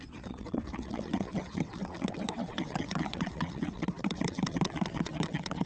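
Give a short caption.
A metal teaspoon stirring coffee in an enamel mug, clinking rapidly against the mug's sides.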